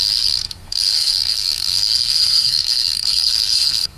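Okuma Avenger spinning reel's drag slipping as old line is pulled off the spool, the drag loosened all the way down: a rapid high buzz of clicks in two long pulls, with a short break just under a second in, stopping about four seconds in.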